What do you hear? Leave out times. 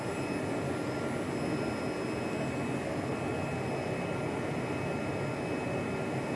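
CNC vibrating-knife cutting machine running as it cuts a drywall board: a steady, even rushing noise with several thin, high whining tones over it.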